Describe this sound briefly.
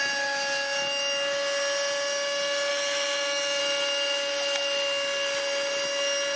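Motors of a twin-engine radio-controlled model plane running at a steady high pitch: an even, unbroken whine with overtones.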